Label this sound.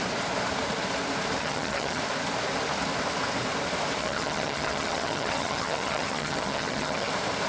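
stream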